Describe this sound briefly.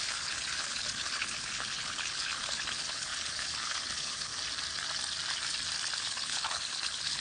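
Yellow croaker and split mackerel pan-frying in hot oil in a frying pan: a steady sizzle full of fine crackles from spattering oil.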